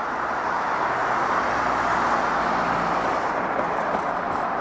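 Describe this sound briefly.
A car driving past on the street.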